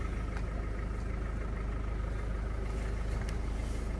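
Car engine running steadily, heard from inside the cabin as a low, even hum.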